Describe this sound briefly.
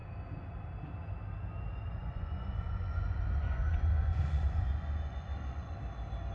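Pair of Norfolk Southern diesel locomotives approaching slowly on a yard track.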